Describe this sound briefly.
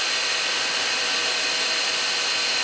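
Fadal 2016L vertical machining center running: a steady whirring hiss with a whine on top.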